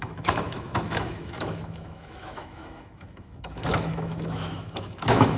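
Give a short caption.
Clear plastic blister packaging of a toy set crinkling and crackling as it is handled and lifted, in irregular crackles with some sharper cracks.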